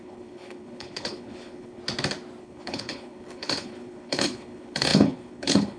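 Grind-adjustment collar of a KitchenAid A9 coffee mill being twisted by hand, its spring-loaded detent pins clicking in a quick ratcheting run with each turn, the clicks coming in clusters every half second or so and getting louder near the end.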